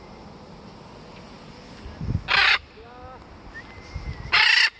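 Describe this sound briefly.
Harsh blue-and-gold macaw screeches, about six short ones spread through, alternating with loud, steady, high whistle blasts.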